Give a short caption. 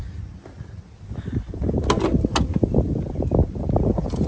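Handling noise from a 1985 C4 Corvette as its hood is released and opened.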